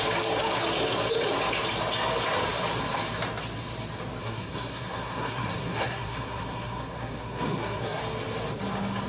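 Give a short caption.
Film soundtrack playing from a wall-mounted TV and picked up across the room.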